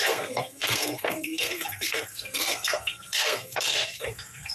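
Metal spatula scraping and clanking against a steel wok, a few strokes a second at an uneven pace, as pork pieces are stirred while they brown, with a sizzling hiss underneath.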